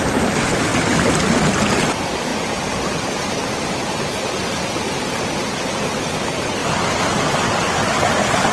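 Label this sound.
water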